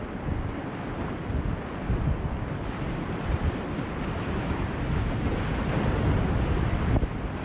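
Whitewater rapids rushing and churning right around a kayak running through them, a steady loud rush with a heavy low rumble.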